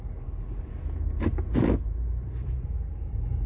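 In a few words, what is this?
car interior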